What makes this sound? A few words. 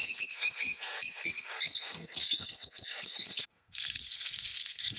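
parrot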